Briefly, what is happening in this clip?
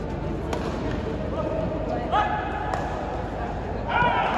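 Badminton rally.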